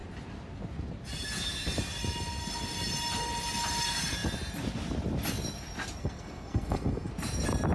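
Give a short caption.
Empty centerbeam flatcars of a freight train rolling slowly past with a low rumble of wheels on rail, and wheel squeal.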